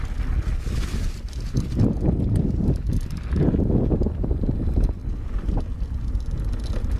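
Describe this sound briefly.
Dartmoor Primal 29er hardtail mountain bike riding a dirt singletrack: tyres rolling and rumbling over the trail, the bike knocking and rattling over bumps, with heavy wind noise on the camera's microphone.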